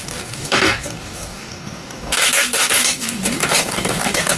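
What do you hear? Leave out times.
A hand chisel cutting into a wooden pool-table rail.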